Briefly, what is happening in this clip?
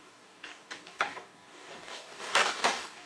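A paper towel crumpled and rubbed between the hands while they are wiped clean. A few light clicks and knocks come first.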